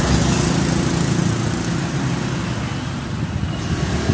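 A motor vehicle engine running, a steady low rumble with hiss that dips a little in the middle.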